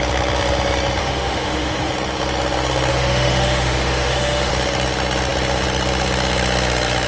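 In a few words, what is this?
tractor engine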